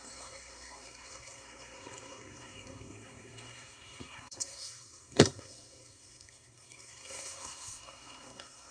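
Water trickling and lapping at the boat, with a sharp knock a little past halfway and a few smaller knocks.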